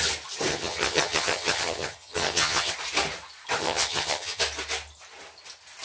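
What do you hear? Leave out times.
Clothes being washed by hand in a plastic basin.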